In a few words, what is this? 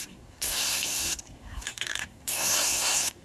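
spray paint can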